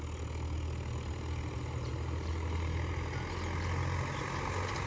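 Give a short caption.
Swaraj 744 FE tractor's diesel engine running steadily with a low hum.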